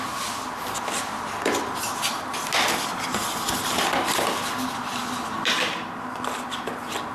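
Cardboard phone box and its inner paper packaging being handled: rustling with scattered light taps and knocks as the inner flap is lifted.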